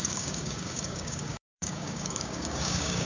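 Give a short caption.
Egg omelette sizzling and crackling in hot oil in a wok, with a steady low hum underneath.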